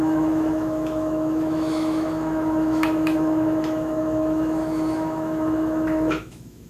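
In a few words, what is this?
projection screen motor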